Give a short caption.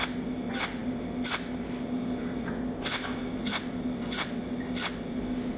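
Cold welding machine pulsing spot welds through its tungsten electrode.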